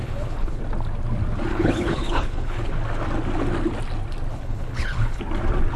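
Steady low rumble and water noise of an open boat drifting at sea in a light chop, with a few faint knocks.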